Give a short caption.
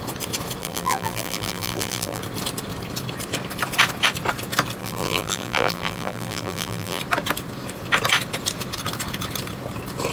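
Scattered light clicks and taps of tableware while someone eats at a table: a dozen or so short sharp ticks at uneven intervals.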